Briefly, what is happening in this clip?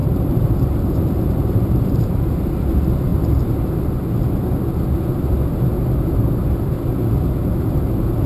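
Steady low rumble of a car driving along a sealed road, heard from inside the cabin: tyre and engine noise, even throughout.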